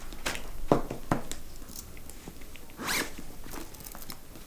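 A canvas bag with leather straps and metal buckles being handled and opened: several short rasps of a zip being pulled, with the canvas rustling.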